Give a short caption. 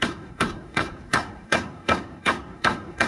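Hammer driving a nail into a timber frame.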